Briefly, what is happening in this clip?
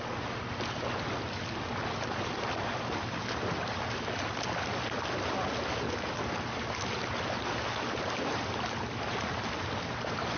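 Steady rushing of breaking surf and wind, with scattered faint clicks and a low steady hum underneath.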